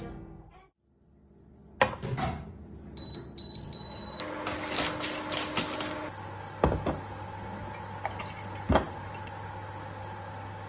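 Induction cooktop beeping three times as it is switched on, the last beep longer, then its cooling fan running with a steady low hum. A few sharp knocks of kitchenware set down on the counter.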